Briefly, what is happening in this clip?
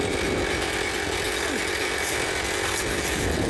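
Husqvarna two-stroke chainsaw engine running steadily.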